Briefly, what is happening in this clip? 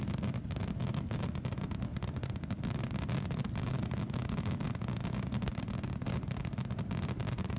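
Barrage of aerial firework shells bursting.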